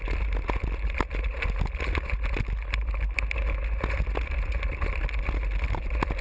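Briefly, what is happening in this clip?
Mountain bike riding down a rocky dirt trail, heard from a GoPro on the bike: steady wind rumble on the microphone, with constant rattling and knocks from the tyres and bike over stones and ruts.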